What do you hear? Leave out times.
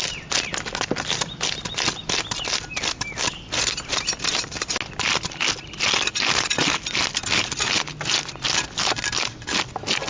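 Fish scales being scraped off whole fish with a yellow scaler and a cleaver blade against wooden chopping blocks.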